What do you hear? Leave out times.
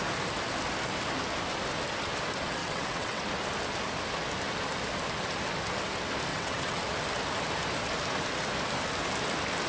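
Steady rain falling: an even hiss of drops with faint scattered ticks, slowly growing louder.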